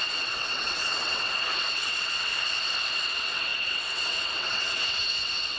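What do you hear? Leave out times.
Belgian Air Force F-16's Pratt & Whitney F100 turbofan at taxi power as the jet rolls slowly: a steady high-pitched whine over a rushing hiss.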